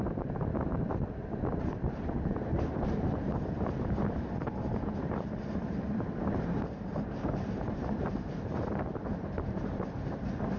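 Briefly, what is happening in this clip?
Tram running on street rails.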